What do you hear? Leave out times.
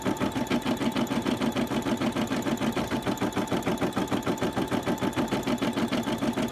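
Brother single-needle embroidery machine stitching out a design, its needle running in a fast, steady rhythm.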